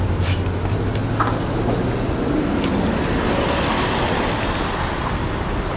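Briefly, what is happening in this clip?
City street traffic noise: a car drives past over a steady hum of traffic.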